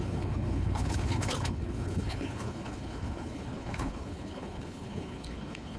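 Camera handling noise: a low rumble that eases after the first second or two, with a few knocks and clicks as the camera is moved about.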